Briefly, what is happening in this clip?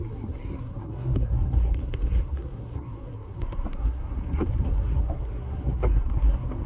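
Road and engine noise inside a car's cabin: a steady low rumble.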